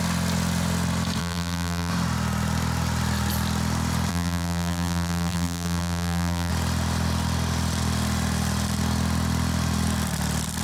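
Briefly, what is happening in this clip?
John Deere 440 crawler dozer's engine running while the machine works a dirt pile.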